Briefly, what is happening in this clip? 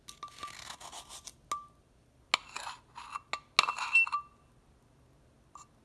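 A small plastic measuring spoon scrapes and clicks against a metal baking powder tin as it scoops out powder and levels it off. Several short bursts of scraping are punctuated by sharp clinks that make the tin ring briefly.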